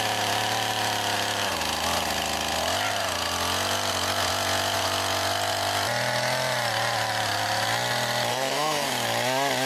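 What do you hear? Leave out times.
Gasoline chainsaw ripping lengthwise along a log to mill it into beams, freehand.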